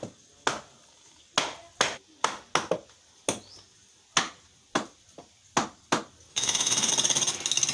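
Sharp, irregular knocks, about two a second, then from near the end a loud, dense, rapidly rattling power-tool noise in a wood-turning workshop.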